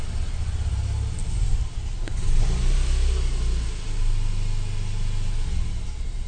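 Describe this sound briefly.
Handheld electric blower running steadily, blowing air to dry leftover water from inside an opened LED TV.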